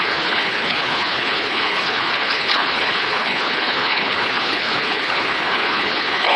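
Steady hiss of a trail camera's outdoor recording beside a stream, with a few faint ticks. About six seconds in there is a click, and the hiss becomes louder.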